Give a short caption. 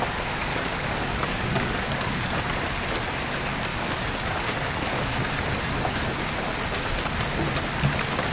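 Steady rain falling on an attic skylight, with single drops ticking on the glass.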